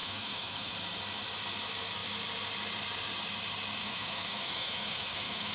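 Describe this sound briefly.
A homemade sawmill attachment's saw cutting timber into feather edge boards as they feed through.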